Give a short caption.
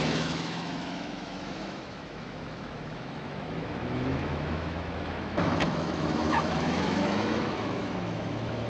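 Car engines running as cars drive through city streets, a steady low hum that changes pitch now and then. Three swells of traffic noise rise and fade as vehicles pass.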